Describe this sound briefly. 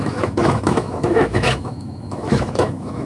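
Close-up eating sounds: chewing, and a fork scraping and clicking against a dish in short scratchy bursts.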